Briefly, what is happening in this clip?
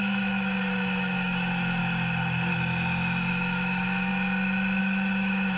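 Suzuki Bandit 600 motorcycle's inline-four engine running under way at steady cruising revs.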